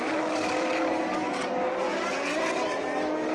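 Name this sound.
race car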